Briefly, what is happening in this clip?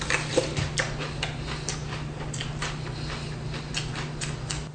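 A spoon clinking against a cereal bowl as someone eats, a string of light, irregular clicks over a low steady hum.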